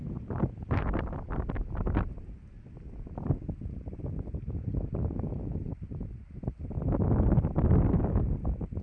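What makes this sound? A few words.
wind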